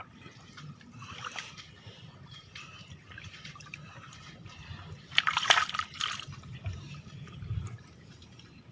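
Wet mud and water squelching and sloshing as a hand and arm dig deep into a flooded mud crab burrow, in uneven bursts, loudest about five and a half seconds in.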